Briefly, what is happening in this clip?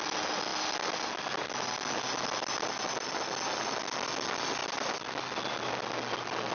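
BMW E34 race car's engine under hard racing load, heard from inside the stripped cabin.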